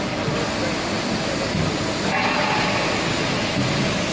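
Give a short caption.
CNC hydraulic press brake working.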